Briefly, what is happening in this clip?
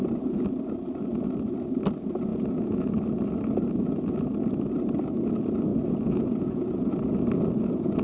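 Steady rumbling noise from riding a bicycle along a city street.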